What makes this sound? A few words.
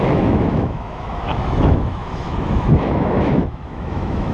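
wind noise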